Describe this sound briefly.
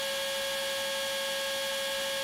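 Align T-Rex 450 electric RC helicopter in flight, heard from on board: a loud, steady high whine of its electric motor and drive gears, holding one pitch throughout, over a hiss of rotor wash.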